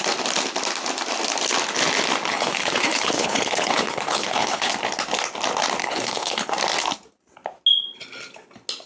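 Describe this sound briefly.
A crinkly plastic snack bag of puffed cheese doodles being handled and rattled, in three long bouts of dense crackling with quieter stretches between.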